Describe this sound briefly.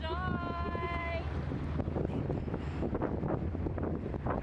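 Outboard motor of a speedboat running steadily under way, with wind buffeting the microphone and water rushing past the hull.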